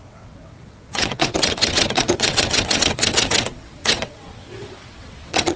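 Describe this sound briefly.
Typebar typewriter being typed on.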